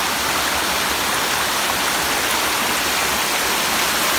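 Shallow creek running fast over rocks: a steady, even rush of water.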